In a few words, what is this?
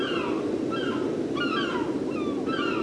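gull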